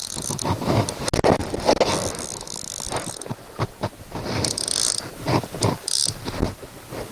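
Fly reel's ratchet buzzing in several short bursts as a hooked salmon pulls line off against the bent rod, with knocks and rustles from handling the rod.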